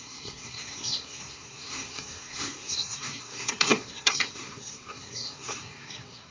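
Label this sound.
birds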